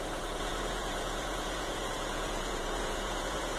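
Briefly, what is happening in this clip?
Ford Zetec-E 1.8-litre 16-valve DOHC in-line four-cylinder engine idling steadily, heard up close in the engine bay.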